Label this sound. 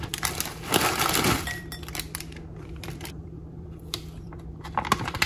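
packaging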